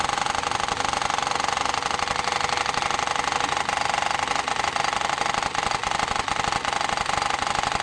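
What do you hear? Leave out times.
Handheld demolition hammer (jackhammer) chiseling very hard concrete, a steady rapid hammering with a high whine.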